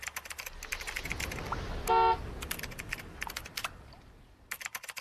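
A rapid, irregular run of sharp clicks over a low rumble that swells and fades, with one short horn toot about two seconds in as the loudest sound. Everything cuts off abruptly near the end.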